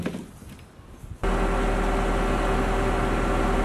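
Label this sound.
tractor engine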